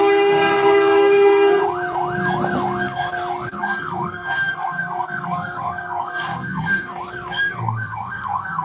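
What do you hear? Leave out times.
A siren yelping rapidly up and down.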